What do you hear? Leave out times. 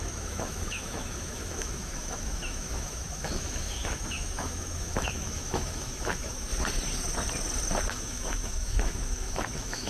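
A steady high-pitched chorus of insects.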